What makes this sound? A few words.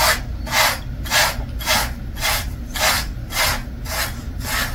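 grooming brush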